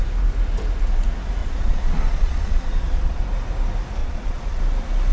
Beco Toucinheiros, Lisboa, Portugal - Crossing Trains
Traffic noise, people, 2 trains passing under metal bridge. Recorded with 2 omni Primo 172 DIY capsules (AB spaced stereo - 2 meters) into a SD mixpre6.